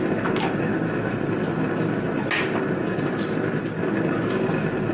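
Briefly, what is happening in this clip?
Beef and chili simmering in sauce in a steel wok on a gas stove, a steady hiss, with a spatula stirring and knocking against the wok a few times.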